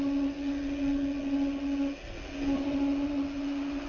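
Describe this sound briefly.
Bicycle riding noise: tyre and wind rumble on the action camera.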